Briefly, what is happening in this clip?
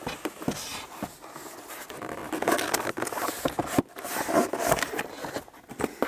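Cardboard boxes being handled: a small white box lifted out of a larger shipping carton and its flaps pulled open, with irregular scraping, rubbing and light taps of cardboard on cardboard.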